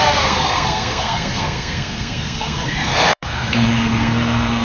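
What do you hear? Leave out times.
A steady low engine drone with people talking over it.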